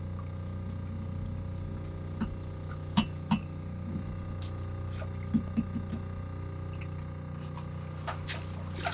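Scattered knocks and clatters of fishing gear against a small boat as a fisherman hauls a net trap up by its rope, over a steady low hum. The knocks cluster a little before the middle and again near the end.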